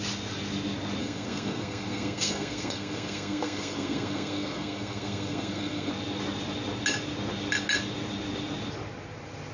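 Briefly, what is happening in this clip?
Metal spoon and fork clinking now and then against plates and a small sauce bowl while eating, a few sharp clinks spread out, over a steady low hum.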